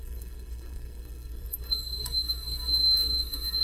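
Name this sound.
multimeter beeper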